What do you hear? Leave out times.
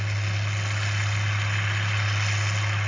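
White 4-270 Field Boss articulated four-wheel-drive tractor's 270-horsepower diesel engine running steadily under load while pulling a vertical tillage tool: a loud, even, low drone.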